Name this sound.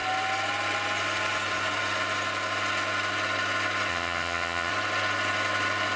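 lathe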